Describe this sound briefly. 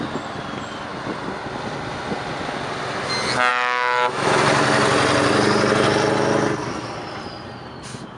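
Heavy trucks, among them a classic Scania 141 with its V8, pulling away past one after another in three loud passes, engines rising in pitch as they accelerate.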